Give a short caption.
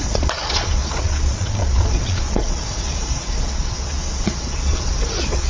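Cricket balls being struck by bats in practice nets: about six sharp cracks at uneven intervals.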